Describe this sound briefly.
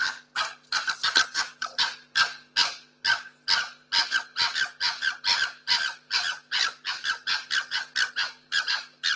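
Two foxes gekkering as they fight over food and territory.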